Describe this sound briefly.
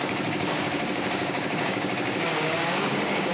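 Drag-race car engine running.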